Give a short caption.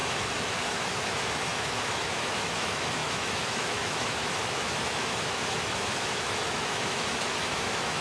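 Steady rain falling during a thunderstorm.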